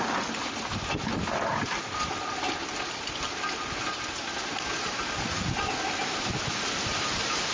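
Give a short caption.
Hand-cranked coffee depulper running as coffee cherries feed through it and stripped beans drop out.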